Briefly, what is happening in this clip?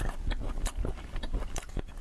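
Close-miked eating of ice pops and candy: loud, dense biting and chewing, with many sharp clicks.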